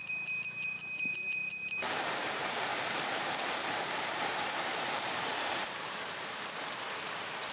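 A small brass bell rung rapidly, a quick string of ringing strokes for about two and a half seconds; then rain falling steadily on trees and a thatched roof.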